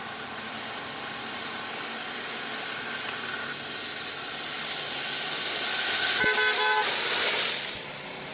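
Jeep Grand Cherokee driving through mud ruts and water, the engine and splashing growing louder as it comes close and passes by. About six and a half seconds in there is a short car-horn toot.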